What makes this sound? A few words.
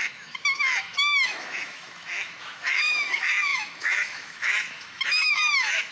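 birds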